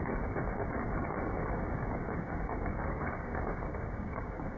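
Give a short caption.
Wings of a flock of white pigeons flapping in flight: a dense, irregular clatter of soft claps.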